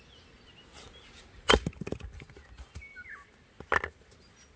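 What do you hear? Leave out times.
Axe blows splitting firewood on a wooden chopping block.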